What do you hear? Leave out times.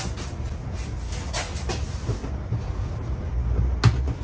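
Hands handling the rear cab window and its surround on a Subaru Sambar kei truck: scattered clicks and knocks as the glass edge and frame are pressed and felt, over a low steady rumble.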